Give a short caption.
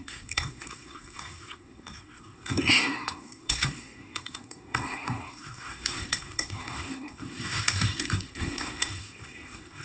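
Wire balloon whisk beating a thick, creamy mixture in a glass bowl: faint, rapid clicking and scraping of the wires against the glass.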